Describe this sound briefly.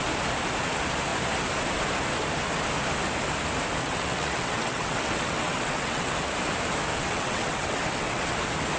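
Steady rushing of a shallow rocky river flowing over stones, an even hiss of water.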